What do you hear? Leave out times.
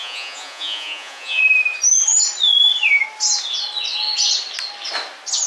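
Munias (emprit kaji) chirping.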